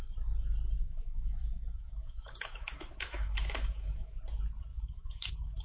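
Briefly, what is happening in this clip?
Irregular clicks of a computer mouse and keyboard keys as a value is typed in and a block is dragged into place, over a steady low hum.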